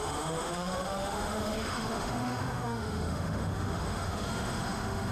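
DJI Phantom quadcopter's brushless motors and propellers whining as it lifts off, the pitch rising, dipping and rising again with the throttle and settling about halfway through, over wind noise.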